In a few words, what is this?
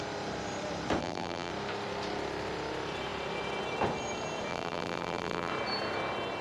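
hammer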